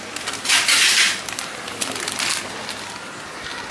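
Maida (refined wheat flour) being poured into a stainless steel bowl: a short rushing pour about a second in, followed by a few scattered light ticks and rustles.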